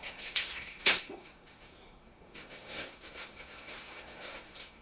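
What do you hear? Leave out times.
Clear plastic packaging crinkling and rustling as it is handled and opened by hand.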